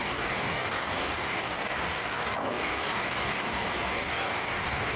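Loud, steady hiss of a heavy rain downpour. A single short click cuts through it about halfway through.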